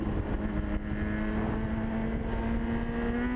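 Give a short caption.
A 2004 Yamaha R6's inline-four engine under way.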